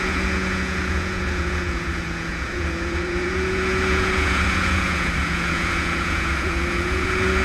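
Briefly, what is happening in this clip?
Honda sport motorcycle riding at speed through bends.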